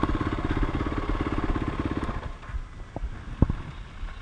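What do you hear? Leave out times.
Yamaha WR450F's single-cylinder four-stroke engine running at low revs as the bike rolls slowly.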